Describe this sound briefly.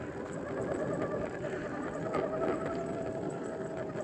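Skateboard wheels rolling on rough, cracked asphalt, giving a continuous rumble with a faint hum that slowly grows louder.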